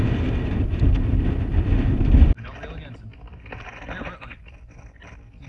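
Wind buffeting the microphone over open water, cut off suddenly under two and a half seconds in, followed by much quieter faint water and kayak sounds.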